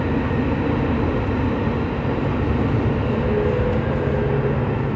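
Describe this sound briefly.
Running noise of a JR E231-800 series motor car, recorded directly above the traction motors while the train runs between stations in a subway tunnel.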